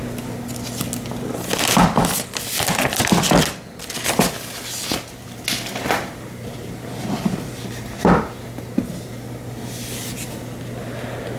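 An orange Apple Watch Hermès cardboard box being handled on a hardwood floor: a flurry of rustling and scraping about one and a half seconds in, then scattered lighter touches and one sharp knock of the box against the floor about eight seconds in. A low steady hum sits underneath.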